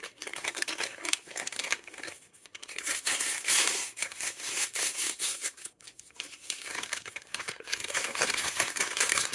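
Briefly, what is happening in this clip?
Plastic bag of Kit Kat Mini Salt Lemon crinkling in irregular bursts as it is handled and torn open.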